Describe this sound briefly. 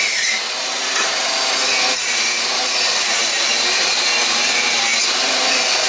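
Angle grinder grinding leftover bits off a steel exhaust pipe, running continuously with a steady whine from the disc and motor.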